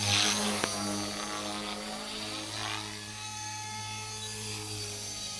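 Electric Align T-Rex 450L RC helicopter flying: steady whine of its motor and spinning rotor. There is a brief louder rush about half a second in and a single sharp click just before one second.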